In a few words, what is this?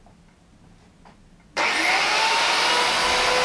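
circular saw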